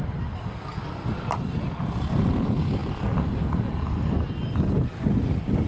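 A loud low rumble that swells about two seconds in, with a single sharp crack about one and a half seconds in.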